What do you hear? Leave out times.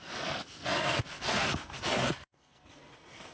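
Microfiber cloth wiping and rubbing the dashboard and mirror inside an SUV: short scrubbing and swishing strokes in stretches that cut off abruptly.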